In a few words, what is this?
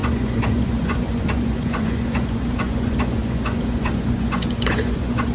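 watch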